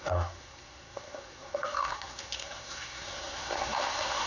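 A single thump near the start. It is followed by a few small clicks. Then, from about three seconds in, sparkling mineral water is poured from a plastic bottle into a paper cup, splashing and fizzing as the cup fills.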